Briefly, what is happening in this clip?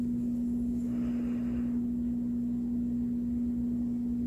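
A steady low hum on one pitch.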